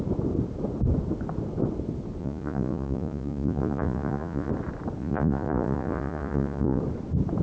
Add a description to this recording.
on a hill overlooking the lower oder valley, new year's eve fireworks from around the valley, church bells, the city, the country & me: january 1, 2014